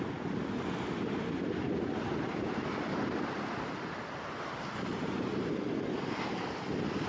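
Sea surf breaking and washing up a sandy beach, swelling and easing as each wave comes in, with wind buffeting the microphone.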